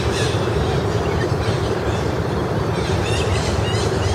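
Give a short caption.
Outdoor ambience: a steady low drone with birds chirping on and off.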